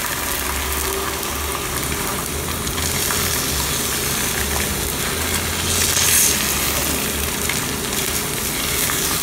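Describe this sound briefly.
Beaten eggs sizzling faintly in hot oil in a wok as a silicone spatula stirs them.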